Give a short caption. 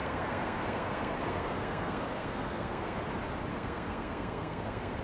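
City street traffic.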